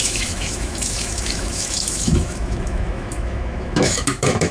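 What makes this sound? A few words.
water tap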